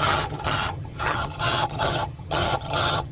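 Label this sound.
clicking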